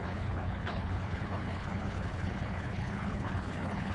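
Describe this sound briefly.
A large engine running steadily, a low even drone.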